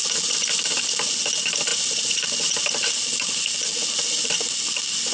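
Chopped scallion, onion and chili flakes sizzling in sesame and cooking oil in a nonstick pan over low heat, with the spatula scraping and ticking as they are stirred. The pepper flakes are being fried slowly into chili oil so that they don't burn.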